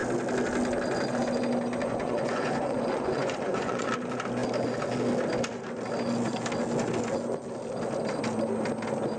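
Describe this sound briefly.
5-inch gauge ride-on model Whitcomb locomotive running along its track and pushing through snow. A steady drive hum runs under loud rough running noise and many small clicks and knocks.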